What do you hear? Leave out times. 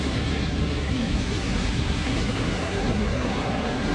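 Industrial machinery in an alfalfa cleaning and processing plant running steadily.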